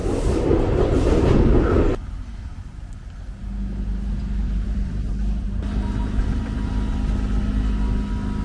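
Vehicle noise in two cut-together parts: first a loud rush of noise that stops abruptly about two seconds in, then a steady low running hum with a held drone.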